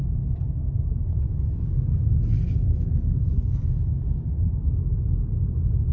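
Car driving, heard from inside the cabin: a steady low rumble of engine and road noise, with a brief hiss about two and a half seconds in.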